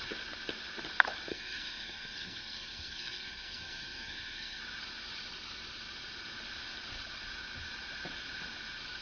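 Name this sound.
room noise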